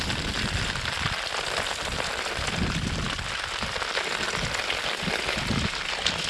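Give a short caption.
Heavy downpour of rain, with a steady hiss of drops, overlaid by irregular low thumps and rumbles.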